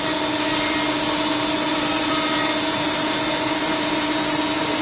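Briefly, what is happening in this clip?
Factory machinery running steadily: a constant hum and hiss with several steady whining tones.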